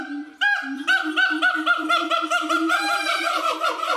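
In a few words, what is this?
siamang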